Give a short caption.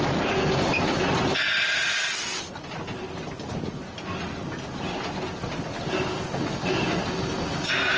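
Steam locomotive heard from inside its cab: steam hissing in several bursts over the locomotive's steady running noise.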